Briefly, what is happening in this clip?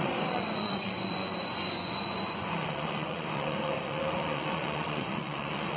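Cabin sound of a Scania K230UB city bus underway: its Scania DC9 five-cylinder diesel running steadily through the ZF Ecomat automatic gearbox, heard from among the seats.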